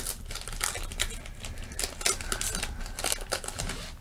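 Foil wrapper of a Topps Chrome card pack crinkling faintly in gloved hands as it is torn open, a run of quick small crackles.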